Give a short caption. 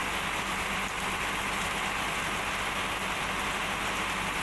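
Steady rain falling, a constant hissing wash, with a steady low motor hum under it that does not change.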